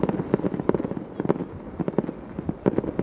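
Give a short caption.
Aerial fireworks bursting in quick succession, a dense barrage of bangs and crackles over a continuous rumble.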